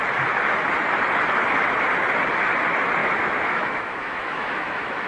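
Large audience applauding steadily, with a muffled sound and little above the mid range, then easing off a little near the end.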